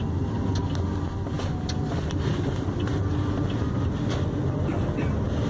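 Car engine and road noise heard from inside a moving taxi's cabin, with a scattering of light clicks and rattles.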